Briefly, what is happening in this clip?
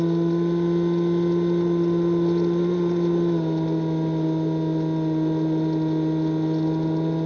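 Multiplex EasyStar RC plane's electric pusher motor and propeller running steadily at cruise throttle, picked up by the onboard camera as a constant droning hum.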